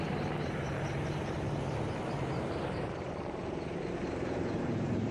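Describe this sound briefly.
Several military helicopters flying low overhead.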